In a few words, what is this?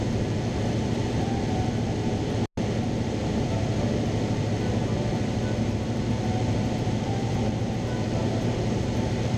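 airplane engine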